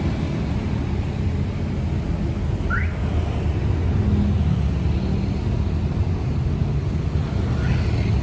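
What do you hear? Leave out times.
Busy city street traffic, mostly motorbikes and cars passing steadily.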